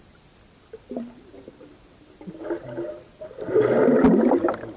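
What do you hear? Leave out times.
Muffled underwater gurgling and bubbling, with the camera submerged while hands grope for freshwater clams. It comes in irregular bursts.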